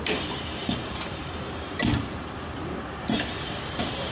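Two-colour pad printing machine working, its pad heads and ink cups moving with a series of sharp, irregular mechanical clacks, the loudest about two seconds in.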